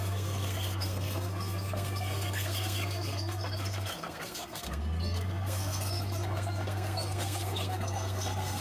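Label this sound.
diesel engine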